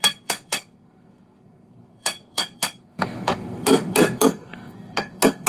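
Hammer lightly tapping a pin punch to drive out the rear trigger pin of a Remington 700 rifle, each tap ringing briefly. The taps come in two groups of three with short pauses, then a quicker run of about seven as the pin starts to move.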